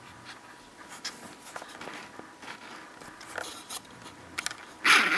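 Light rustling and small clicks of a skein of angora yarn with a paper label band being handled and turned, with one louder rustle near the end.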